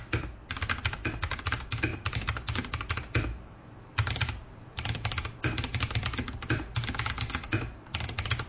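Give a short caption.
Fast typing on a mechanical keyboard with Feker Holy Panda tactile switches, a dense run of key clacks, first stock and later lubed switches.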